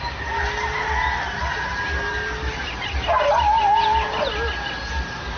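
Emerald dove calling: low hoots, each rising slightly, about every two and a half seconds. Other birds call around it, with a louder wavering call about three seconds in.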